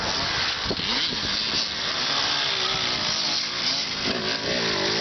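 Dirt bike engines revving, the pitch rising and falling as the bikes accelerate and back off over a steady rushing noise. One bike revs up and down several times near the end.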